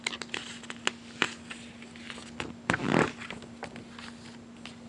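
Paper rustling and clicking as a picture book's page is handled and turned, with one longer swish of the page about three seconds in.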